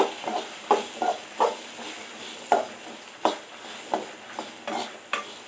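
Slotted steel spatula stirring and scraping whole spices (coriander seeds, cumin, fennel, cloves), dried red chillies and small shallots around a metal kadai. They are roasting in a little hot oil, with a light sizzle under about two irregular scrapes a second.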